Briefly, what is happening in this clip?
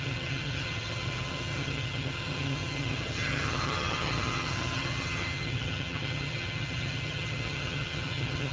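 SawStop table saw running with its blade tilted to 45 degrees, bevel-ripping a length of crown molding.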